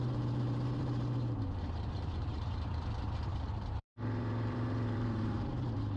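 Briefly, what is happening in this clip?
Small-block Chevy V8 in a C10 pickup running through Black Widow "Neighborhater" straight-through mufflers at a steady cruise, with a rattly, open-header-like exhaust note.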